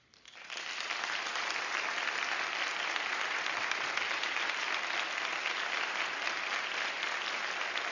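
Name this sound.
applause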